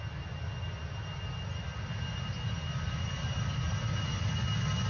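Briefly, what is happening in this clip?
Airbus A319-111 on takeoff, its CFM56 turbofan engines giving a low rumble with a steady high whine on top, growing steadily louder.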